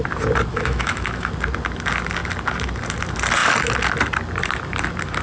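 Clear plastic card wrapper crinkling and crackling as it is worked open by hand, with a louder burst of crackling about three and a half seconds in.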